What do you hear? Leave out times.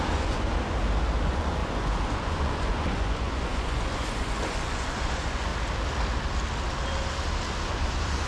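Street traffic ambience in the rain: a steady hiss and low rumble of passing cars.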